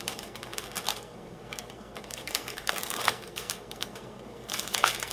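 Small zip-lock plastic bags of square diamond-painting drills being handled: crinkling plastic and the drills clicking and rattling inside in irregular little taps, with a denser flurry of clicks near the end.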